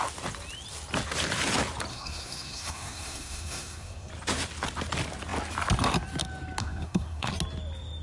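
Hands scraping and scratching at loose dry soil at the foot of a sapling, with scattered rustles and small knocks.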